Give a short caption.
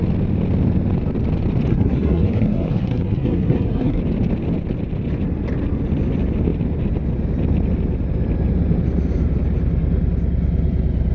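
Harley-Davidson Street Glide's Milwaukee-Eight 107 V-twin engine running steadily while the bike is ridden, with road and wind noise. The engine note shifts in pitch a few times.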